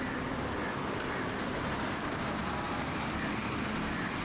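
Steady street noise: wind rushing on the microphone over the rumble of road traffic.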